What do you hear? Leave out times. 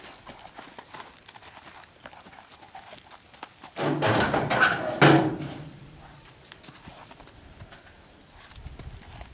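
A saddled horse's hooves clopping and shuffling as it is led beside a stock trailer.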